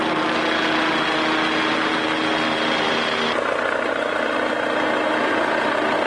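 Light helicopter in flight, a steady engine and rotor drone with a thin high whine over it; the sound changes abruptly about three and a half seconds in.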